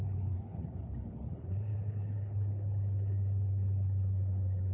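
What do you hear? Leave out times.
2012 Hyundai Elantra's four-cylinder engine droning through a custom fiberglass air intake while driving, heard from inside the cabin.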